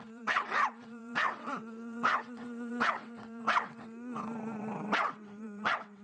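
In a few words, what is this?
dog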